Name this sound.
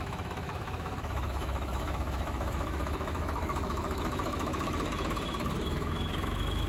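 diesel engine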